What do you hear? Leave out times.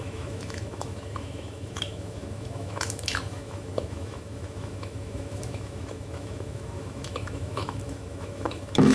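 A metal spoon scraping thick fuller's earth (multani mitti) clay paste off a stainless steel plate, with clicks of spoon on metal.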